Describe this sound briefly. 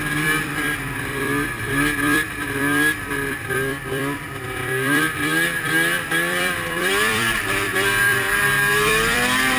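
Arctic Cat M7 snowmobile's two-stroke engine running under load in deep snow, its revs rising and falling as the throttle is worked.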